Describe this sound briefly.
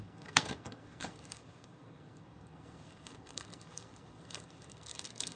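Foil-wrapped Topps Chrome trading card packs being handled and torn open: crinkling and tearing of the foil wrappers in short, irregular bursts.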